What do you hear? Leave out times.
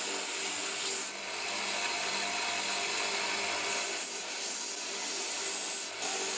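Steel pliers ground on a small running belt grinder, the abrasive belt rasping against the metal with shifting pressure over a steady motor tone.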